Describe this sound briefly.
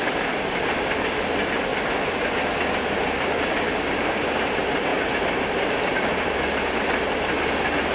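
A loud, steady rushing and rumbling noise that does not change.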